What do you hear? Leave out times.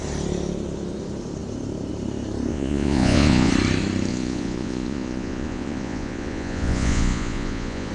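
Street traffic: motor vehicles passing one after another over a steady low rumble.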